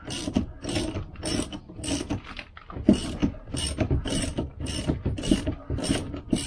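Ratchet spanner clicking in quick repeated strokes, about three a second with a short pause about two and a half seconds in, as it tightens the nut on a Lambretta layshaft puller tool.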